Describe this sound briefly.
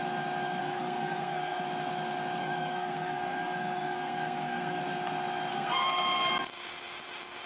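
MIG welding: the welder's steady buzzing hum under the crackle of the arc, cut into several segments that change abruptly.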